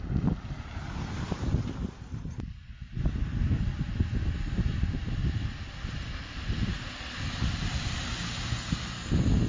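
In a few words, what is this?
pouring water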